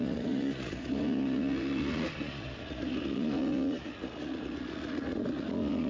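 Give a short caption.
Off-road dirt bike engine revving up and down over and over in short throttle bursts as the bike is ridden up a steep climb and over a log, with a few knocks and clatter from the bike.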